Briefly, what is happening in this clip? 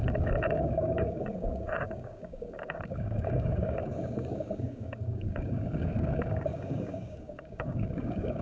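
Scuba diver breathing through a regulator, heard muffled through an underwater camera housing.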